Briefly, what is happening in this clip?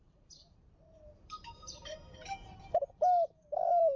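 Male spotted dove (tekukur) cooing its advertising call to draw a female.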